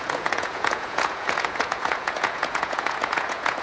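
Large audience applauding, a dense, steady clatter of many hands clapping.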